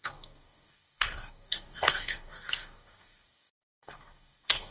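Eating sounds of roti canai eaten by hand: scattered soft wet clicks and smacks of chewing and lips, with faint squelches of the curry-soaked flatbread. The sound drops out completely for a moment just before the four-second mark.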